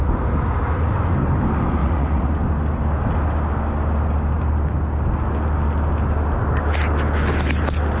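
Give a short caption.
Heavy rain pouring steadily on a city street, a dense even hiss over a deep, constant low rumble.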